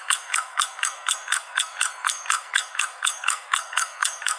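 Rapid, perfectly even mechanical ticking, about four ticks a second, like a fast clock.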